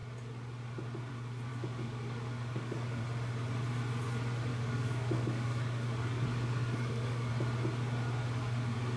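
Steady low hum that grows gradually louder, with a few faint clicks of buttons being pressed on a misting controller's keypad.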